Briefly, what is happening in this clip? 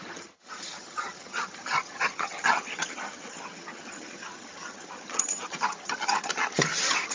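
Labrador retriever puppies panting, with many small clicks and taps.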